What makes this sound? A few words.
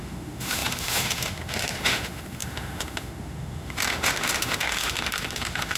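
snack bag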